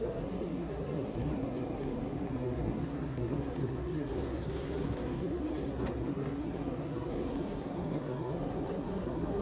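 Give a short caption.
Car engine and tyre-road noise heard from inside the cabin while driving.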